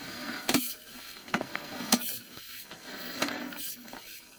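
Sewer inspection camera's push cable being pulled back through the line, with irregular mechanical clicks and knocks over a steady hiss.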